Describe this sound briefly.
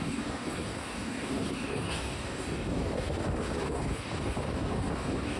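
Demolition excavators working on a building.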